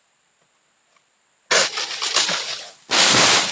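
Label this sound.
palm frond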